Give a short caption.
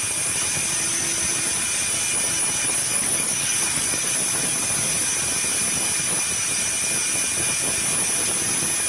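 Hilti diamond core drill running steadily while its core bit cuts wet into a concrete floor: a continuous high-pitched motor whine over a noisy hiss.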